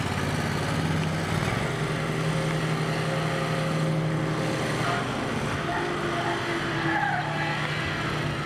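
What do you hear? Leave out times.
The 31 hp Kawasaki V-twin engine of a Gravely Pro-Turn 472 zero-turn mower runs steadily as the mower is driven.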